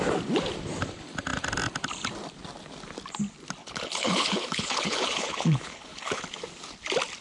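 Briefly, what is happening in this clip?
Splashing water from a hooked fish and rustling bankside grass and reeds as a landing net is worked in the shallows, with irregular knocks and scuffs from the handling.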